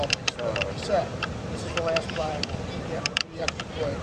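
Distant voices calling out across an outdoor football field, not close enough to make out words, with sharp clicks scattered through, two strong ones a little after three seconds in.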